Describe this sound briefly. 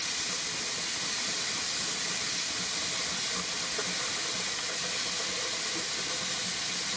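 Case steam traction engine running, belted to a circular sawmill, with steam hiss and mill machinery noise.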